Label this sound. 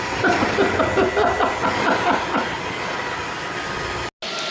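robot vacuum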